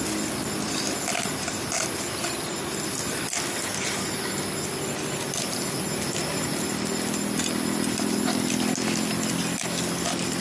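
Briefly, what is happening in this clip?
A cleaver cutting and scraping raw chitala fish flesh on a wooden cutting board: soft scrapes broken by scattered sharp taps and clicks.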